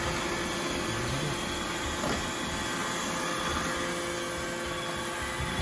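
iRobot Roomba 960 robot vacuum running: a steady whir with faint whining tones, and one short knock about two seconds in.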